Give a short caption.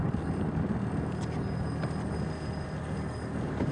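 Wind rumbling on the microphone aboard a boat on open water: a steady low rumble with no distinct events.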